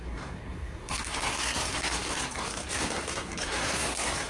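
Packaging crinkling and rustling as sock pairs are handled, a dense crackle that starts about a second in and keeps going.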